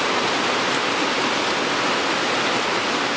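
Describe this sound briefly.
Steady heavy rain falling, an even hiss with three brief louder swells.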